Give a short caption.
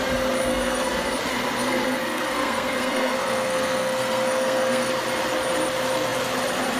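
Upright vacuum cleaner running steadily while being pushed back and forth over carpet: an even motor drone with a steady whine above the airflow noise.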